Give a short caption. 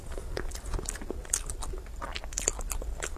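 Close-miked eating of soft cream cake: irregular wet mouth clicks and smacks while chewing, with a metal spoon scooping against a clear plastic container. A low steady hum runs underneath.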